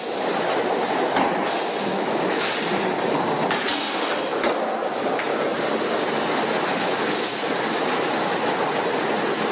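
Skateboard wheels rolling steadily across a smooth skatepark floor, with several sharp clacks of the board scattered through.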